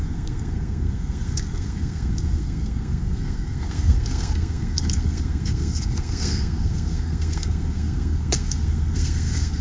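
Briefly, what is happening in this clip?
Wind buffeting the microphone as a steady low rumble, with a few sharp clicks and rustles from the harness and gear being handled.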